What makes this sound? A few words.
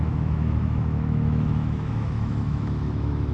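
aircraft engine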